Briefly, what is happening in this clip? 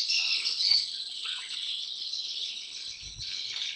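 Steady, high-pitched chorus of insects, with a few faint bird chirps.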